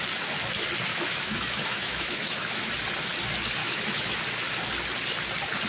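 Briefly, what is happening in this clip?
Water-wall fountain: a thin sheet of water running down a stone wall and splashing into a shallow pool, a steady, even splashing with no pauses.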